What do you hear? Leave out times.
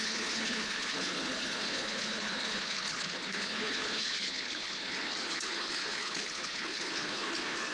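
H0e narrow-gauge model diesel locomotive running along its track: a steady hiss of its small motor and wheels, with a faint wavering whine and an occasional tiny click.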